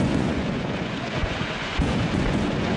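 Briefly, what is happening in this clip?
Aerial fireworks shells bursting in quick succession: a continuous dense crackle with repeated low booms.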